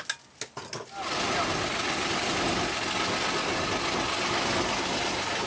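A few sharp clicks and knocks, then about a second and a half in the sailboat's inboard engine starts and runs loud and steady, heard inside the cabin, with the old starter motor refitted.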